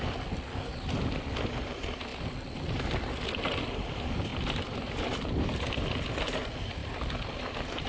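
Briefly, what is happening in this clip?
Mountain bike riding fast down a dirt singletrack: knobby tyres rumbling over the dirt with frequent small knocks and rattles from the bike over roots and rocks, under steady wind noise on the microphone.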